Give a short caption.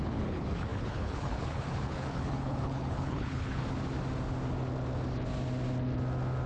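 Heavy wind noise on the microphone from a motorcycle at about 155–160 km/h, with the Benelli TNT 300's parallel-twin engine, fitted with an SC Project exhaust, running underneath.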